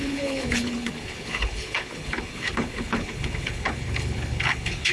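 Socket ratchet on a long extension clicking in scattered, irregular ticks as a front-grille mounting bolt is loosened.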